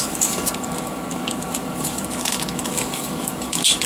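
Plastic action figure being handled: quiet rubbing and small clicks of fingers on the plastic body, then a couple of sharper plastic clicks near the end as the torso is pulled apart at the waist joint.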